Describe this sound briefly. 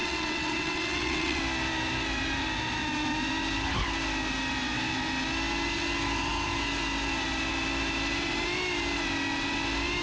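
GEPRC CineLog35 cinewhoop drone's brushless motors and ducted propellers whining steadily, the pitch wavering slightly as the throttle changes, heard from the camera on board.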